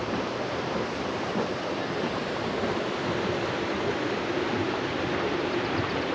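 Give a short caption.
Flowing river water rushing steadily at an old water mill.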